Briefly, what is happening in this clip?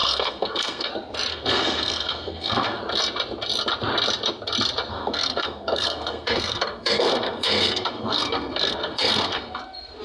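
Ratchet wrench clicking in quick runs while the bolts around a truck's clutch pressure plate are loosened, with scattered metal clinks of tool on bolt.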